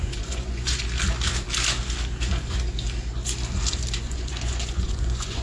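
Plastic packaging of a raw pork loin crinkling and rustling in irregular short bursts as gloved hands pull the meat out of it, over a steady low hum.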